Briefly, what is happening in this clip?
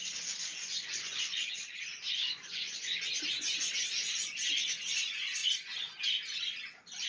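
A flock of budgerigars chattering continuously, a dense, unbroken mix of many rapid high chirps.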